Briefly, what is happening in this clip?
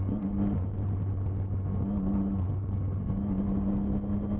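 Motorcycle engine running at a steady cruising pitch under way, over road and wind noise, its note shifting slightly a few times as the throttle changes.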